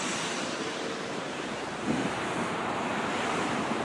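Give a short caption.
Semi-truck diesel engines and tyre noise in street traffic, swelling as trucks pass close and fading again.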